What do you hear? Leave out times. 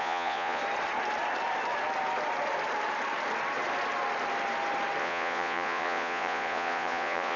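Theatre audience applauding steadily, a dense even clapping that holds at the same level throughout.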